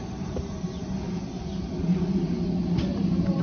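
Steam locomotive running slowly in alongside the platform, a low steady rumble that grows louder as it comes closer.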